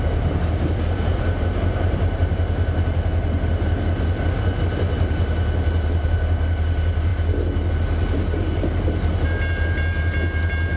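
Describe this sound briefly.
CN diesel freight locomotives passing close by under power, engines running with a heavy, steady low rumble.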